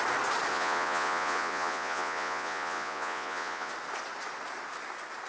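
Audience applause, a dense patter of clapping that fades steadily away.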